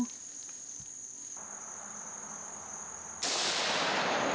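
A single rifle shot from a Marlin Model 336 lever-action in .30-30 Winchester: a sharp crack about three and a half seconds in, followed by a rolling echo that trails off over a second and a half. Crickets chirp in a steady high tone behind it.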